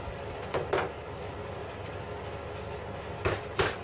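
Hammer driving an eight-penny nail into a wooden workbench: two blows about a second in, then two more near the end.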